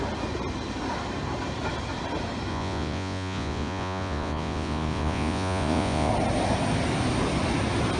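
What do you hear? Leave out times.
A long freight train of empty flat wagons rolling past with a steady rumble and rattle of wheels on rail.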